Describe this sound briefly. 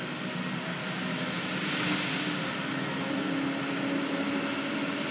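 Heavy logging machine's engine running steadily under load.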